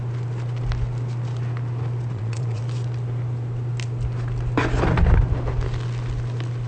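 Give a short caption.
Reformed gym chalk crushed and crumbled between the hands into loose chalk powder: sparse soft crackles.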